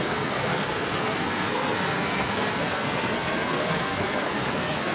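Fast-flowing floodwater rushing past: a steady, even rush of water noise.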